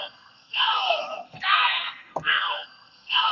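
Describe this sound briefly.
Samples triggered from Akai MPC drum pads.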